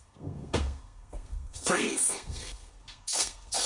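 An aerosol insect-spray can fired in two short hissing bursts near the end, among handling knocks and low voices.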